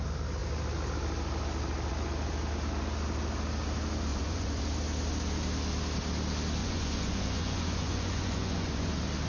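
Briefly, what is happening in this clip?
Sonalika DI-55 tractor's diesel engine running steadily under load, driving a wheat thresher whose drum and blower whir as straw and chaff are blown out.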